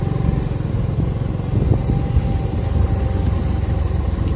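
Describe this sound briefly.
Motorcycle engine running steadily with a low rumble.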